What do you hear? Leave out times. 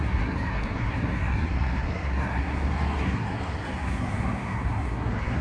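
Wind buffeting the microphone: a steady, uneven low rumble with a hiss of open-air noise.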